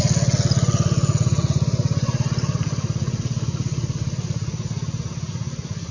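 A small engine running with a fast, even pulse, gradually fading away.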